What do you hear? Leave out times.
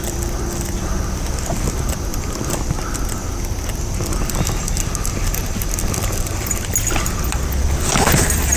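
Steady rush of a flowing stream around a kayak, with a few scattered sharp knocks and clicks.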